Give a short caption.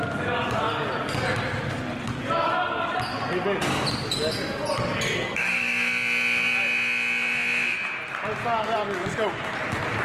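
A basketball game in a gym: the ball bouncing on the hardwood court and players shouting to each other, all echoing in the large hall.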